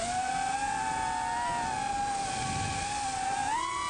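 FPV quadcopter's motors and propellers whining, recorded on board, the pitch wandering with the throttle and rising sharply about three and a half seconds in.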